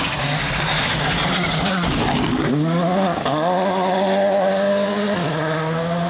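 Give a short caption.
Rally cars driven flat out on a dirt stage, engines climbing through the revs and stepping down at each upshift, over and over. The engine noise swells and fades with several passes.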